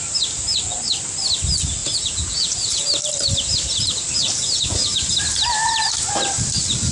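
Chicks peeping: a steady run of short, high chirps, each falling in pitch, about three to four a second, with a few lower calls and some soft thumps.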